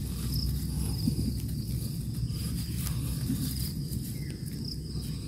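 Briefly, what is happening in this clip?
Steady high insect drone over a constant low rumble on the microphone, with a few soft rustles and footsteps in dry rice straw.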